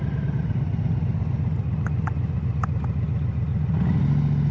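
Harley-Davidson Low Rider S V-twin engine running at a slow roll, heard from the rider's seat, with a few light clicks near the middle. The engine note gets louder about four seconds in.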